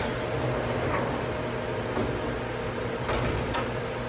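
Double doors of a SMART-B818IV grinding machine's enclosure being pulled open: a sharp click as they release right at the start, then two knocks close together near the end, over a steady low machine hum.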